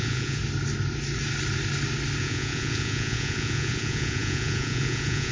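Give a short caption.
Land Rover Discovery TD5's five-cylinder turbodiesel engine running steadily under load as it churns through deep snow, growing louder as it approaches.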